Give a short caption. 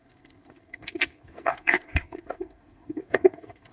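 Irregular light clicks and knocks of plastic and metal parts being handled as the small gear motor that drives the stirring arm of a Tefal ActiFry air fryer is set back into its plastic base.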